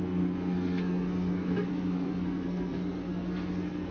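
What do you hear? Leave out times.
Komatsu PC200-8 excavator's diesel engine running steadily while the machine tracks along a truck's deck.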